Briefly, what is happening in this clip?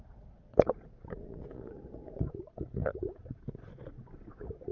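Underwater: a diver's exhaled breath bubbling in gurgling bursts.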